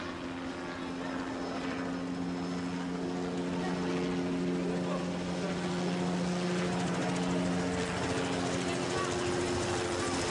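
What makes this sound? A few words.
crowd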